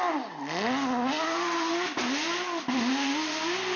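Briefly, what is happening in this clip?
Porsche 911 rally car's flat-six engine revving hard, its pitch rising and falling sharply as it downshifts and accelerates through a bend.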